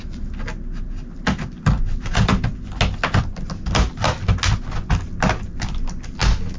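Plastic bottom cover of an Acer Nitro AN517-51 laptop being pried off by hand, its retaining clips clicking and snapping loose in quick, irregular succession.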